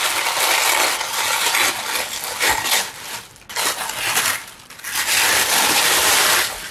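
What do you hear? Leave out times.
Tissue paper wrapping rustling and crinkling as hands unseal and unfold it, in several bursts with short pauses between.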